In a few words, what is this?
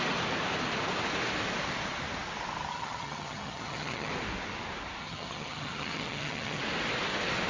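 wind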